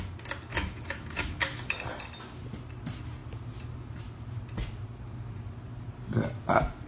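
A rapid run of light clicks and rattles for about three seconds, over a steady low hum. A brief voice sound comes about six seconds in.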